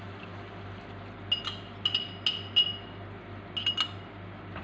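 A small drinking glass clinking against a metal spoon, about eight short ringing clinks in two bunches, as a cornstarch-and-water slurry is emptied from the glass into a pan of sauce.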